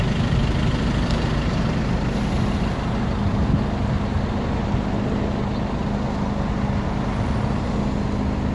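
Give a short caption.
1988 Isuzu Bighorn's 2.8-litre turbo-diesel engine idling with a steady low drone.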